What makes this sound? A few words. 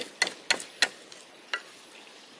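taps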